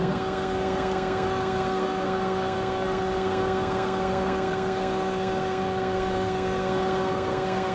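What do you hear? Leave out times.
Brushless electric motor and propeller of an AXN Floater Jet RC plane running steadily in flight, a steady whine over wind rush, picked up by the onboard camera.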